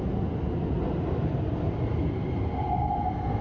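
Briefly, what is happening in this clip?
Red Keikyu 1000 series electric train running into the station along the platform and braking to a stop, with wheel and motor rumble and a whine that slowly falls in pitch as it slows.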